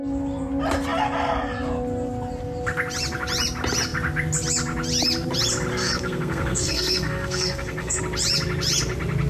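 Small birds chirping in quick, repeated calls that sweep down in pitch, starting about two and a half seconds in and stopping near the end.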